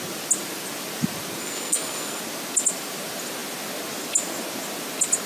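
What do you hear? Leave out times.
Outdoor ambience.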